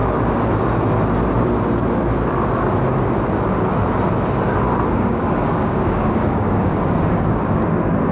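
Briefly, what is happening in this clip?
Dense stream of motor scooters and motorcycles passing close by, their small engines running together in a steady, unbroken drone.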